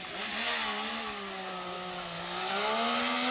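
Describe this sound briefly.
Racing motorcycle engine accelerating hard out of a hairpin, its pitch climbing steadily.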